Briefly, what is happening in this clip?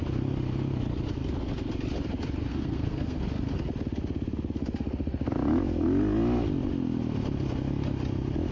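KTM 350 EXC-F single-cylinder four-stroke dirt bike engine being ridden, revving up and down.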